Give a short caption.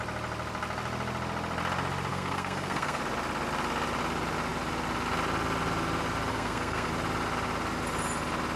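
A few small metallic clicks and clinks as a wire hook is attached to a miniature tractor.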